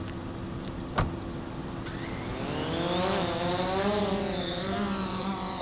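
A DJI Phantom 4 Pro quadcopter's motors run at a low hum, with two sharp clicks. About one and a half seconds in, the propellers speed up in a rising whine, then hold a steady, slightly wavering pitch as the drone powers up to fly.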